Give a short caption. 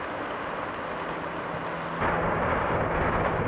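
An explosive volcanic eruption venting an ash column.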